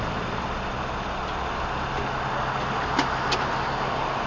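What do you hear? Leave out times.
Road traffic going by.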